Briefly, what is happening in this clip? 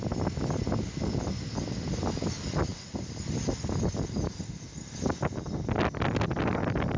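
Great Western Railway Class 800 Hitachi train running along the track, its rumble mixed with heavy wind buffeting on the microphone.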